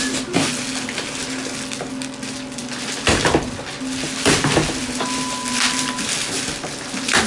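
Packaging and a boxed fan being handled during unboxing: a few separate sharp knocks and clatters, over a faint steady low hum.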